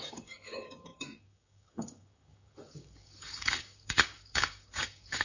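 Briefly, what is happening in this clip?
Metal spoon stirring a sauce in a ceramic bowl, clinking against the sides.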